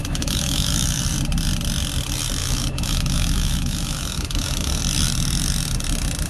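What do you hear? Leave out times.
Steady low rumble of a fishing boat under way, engine and water.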